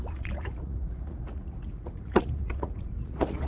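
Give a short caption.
Water lapping against the hull of a paddleboard, with a low rumble and irregular sharp clicks and knocks from rod and tackle being handled on the deck.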